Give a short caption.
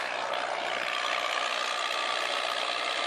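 Farmtrac 6055 tractor pulling a heavily loaded trolley: a dense, continuous mechanical rattle and clatter over the engine under load.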